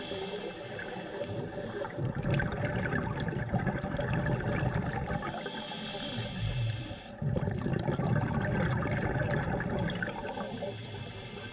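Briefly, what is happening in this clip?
Underwater, a scuba diver breathing through a regulator: a short hissing inhale.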